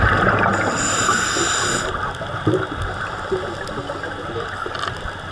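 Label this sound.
scuba breathing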